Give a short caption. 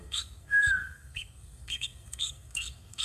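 A hatching duckling peeping from its cracked shell.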